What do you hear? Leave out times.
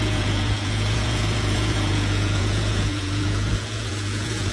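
Case 770EX backhoe loader's diesel engine running steadily while the boom swings and the bucket loads mud into a tractor trolley.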